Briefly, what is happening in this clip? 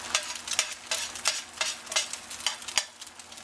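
Eggs frying in butter in a stainless steel skillet.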